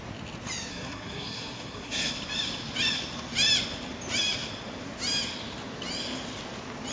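A run of about ten short, high-pitched animal calls, each rising and falling in pitch, roughly every half second, the loudest about three and a half seconds in.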